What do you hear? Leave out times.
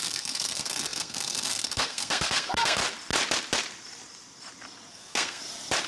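Ground fountain firework hissing steadily as it sprays sparks.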